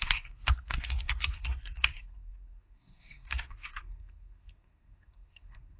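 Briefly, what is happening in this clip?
Typing on a computer keyboard.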